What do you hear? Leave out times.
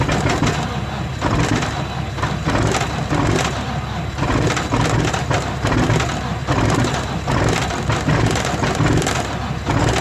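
A 2007 Mack truck's diesel engine on a cold start.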